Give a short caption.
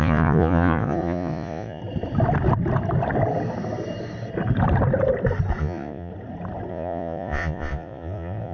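Scuba diver breathing through a regulator underwater: a short hissing inhale.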